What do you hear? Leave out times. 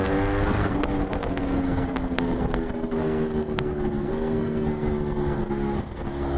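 Ducati Streetfighter V4 motorcycle's V4 engine pulling at highway speed, with constant wind rush on the helmet-side microphone.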